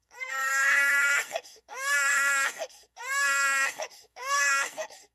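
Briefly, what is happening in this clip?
Infant crying.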